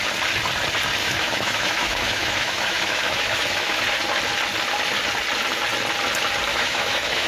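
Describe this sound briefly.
Coated chicken fillets frying in hot oil: a steady sizzling hiss with fine crackling.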